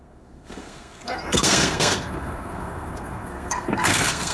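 A door clattering and banging twice, about two seconds apart, each time with a short squeak at the start, over a steady outdoor hiss.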